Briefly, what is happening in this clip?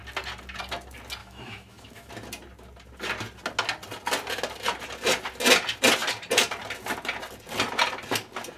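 Rustling, clicking and scraping of sleeved power-supply cables being pulled and fed through a PC case's cable-routing holes.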